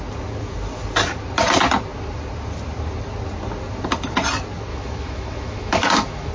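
Kitchen knife and avocado clicking and knocking on a plastic cutting board in four short clusters, the last with a brief metallic ring, over a low steady hum.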